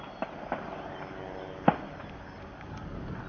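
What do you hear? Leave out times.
A few sharp cracks.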